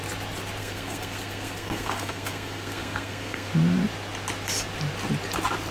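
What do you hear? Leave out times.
Sparse light clicks and scratches of small screws and 3D-printed plastic parts being handled, with a screwdriver set to a screw, over a steady low hum.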